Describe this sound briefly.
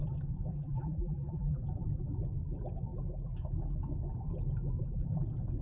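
Underwater ambience: a loud, muffled low rumble of water with scattered small clicks and bubbling.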